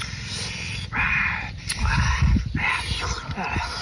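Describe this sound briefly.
Men's wordless eating reactions to spicy raw shrimp: exclamations and sharp, breathy puffs.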